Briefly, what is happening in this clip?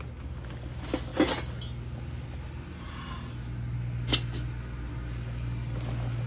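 Steel dishes, pots and utensils clattering and clinking as they are unpacked from a bag and set down, with scattered clanks and knocks. A steady low hum runs underneath.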